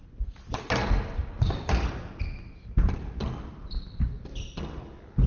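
Squash rally: the ball cracks off the rackets and the court walls in sharp, irregular strikes about a second apart, with short high squeaks from the players' court shoes on the floor.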